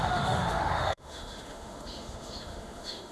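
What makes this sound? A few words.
birds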